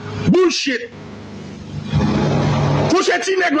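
A man's voice repeating a short phrase: a brief burst about half a second in, and more from about three seconds in. Between them is a quieter stretch of low steady hum and hiss.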